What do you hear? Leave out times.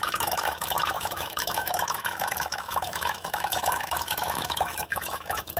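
A thin stream of tap water running from a kitchen faucet into a stainless steel sink, splashing and pattering steadily.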